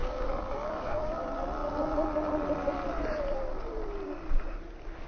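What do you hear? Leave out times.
Electric dirt bike's motor whining as it rides a dirt trail.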